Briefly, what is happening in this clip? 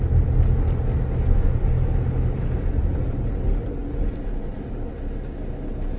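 Car interior road noise: the engine and tyres of a moving car rumbling low and steadily, heard from inside the cabin.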